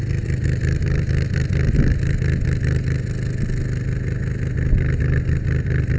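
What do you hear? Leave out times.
Brush truck engine running steadily as the truck rolls slowly along a gravel road, with tyre and wind noise, heard from the truck's back deck.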